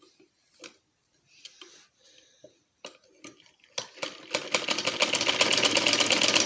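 Vintage sewing machine stitching a seam: a few soft clicks as the fabric is set under the presser foot, then, about three and a half seconds in, a rapid, even clatter of the needle mechanism that stops abruptly near the end.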